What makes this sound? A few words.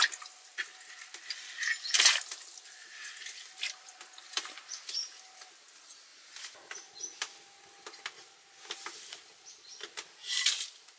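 water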